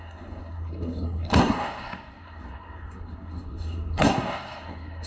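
Two pistol shots about two and a half seconds apart, each sharp crack trailing off in a short echo.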